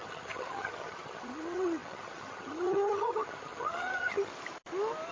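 A woman's short, wordless cries and laughs, each rising and falling in pitch, over rushing shallow river water, with splashing as she grabs a fish by hand.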